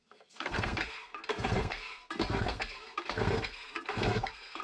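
Neuson BS60Y rammer's two-stroke engine cranked by hand with its pull-starter, six pulls about one a second, turning over without firing with the plug out for a compression test. The test gives about 100 psi, good compression.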